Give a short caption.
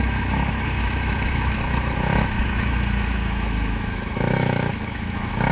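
Dirt bike engine running and revving up and down through the gears while riding a dirt trail, heard from on the bike, with a heavy rumble of wind on the microphone.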